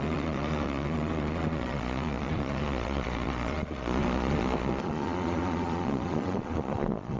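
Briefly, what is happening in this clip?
Unimog U1300's six-cylinder diesel engine running under load as the truck drives through soft dune sand. Its revs shift up and down several times.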